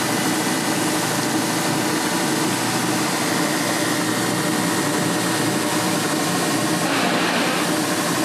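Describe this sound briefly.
Steady drone and hiss of shop machinery.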